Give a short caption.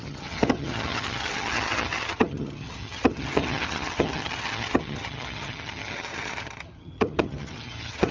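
Fireworks display.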